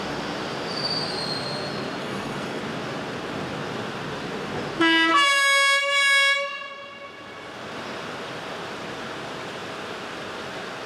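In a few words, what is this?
locomotive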